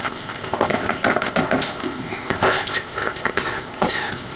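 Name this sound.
food pieces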